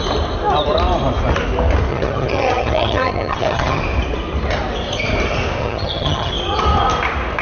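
Badminton hall sounds: sharp racket hits on shuttlecocks and footfalls on the sports floor from several courts, with voices calling out in the background.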